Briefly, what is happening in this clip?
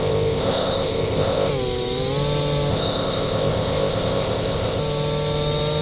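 Brushless 2207 motors and propellers of an FPV quadcopter whining, heard from the camera on board. The pitch rises and falls with the throttle, holding steady through longer stretches.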